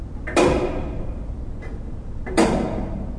Montreal: Tour de l'Horloge - Tour de l'Horloge
equipment used: Edirol R-09
Tour de l'Horloge clock tower and ascending stairs
6 June 2008